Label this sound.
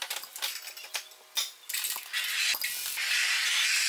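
manhole cover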